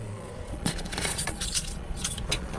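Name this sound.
tractor engine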